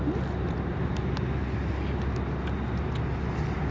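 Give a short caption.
Steady road traffic noise, with a few faint clicks.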